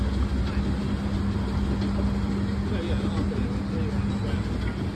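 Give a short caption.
Steady low rumbling noise aboard a pedalo on a lake: wind and water noise on the microphone.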